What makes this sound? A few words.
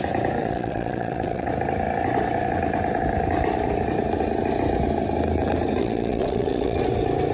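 chainsaw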